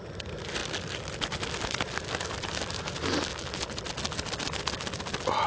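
Plastic zip-top bag crinkling rapidly as it is shaken and handled, coating pieces of squirrel meat in flour. The crackling starts about half a second in and stops just before the end.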